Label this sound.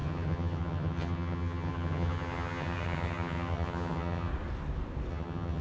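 wind noise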